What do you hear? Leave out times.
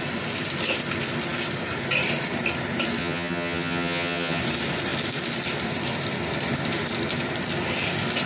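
Sliced fish balls sizzling steadily in hot oil in a wok, with a spatula scraping and tapping against the pan now and then as they are turned.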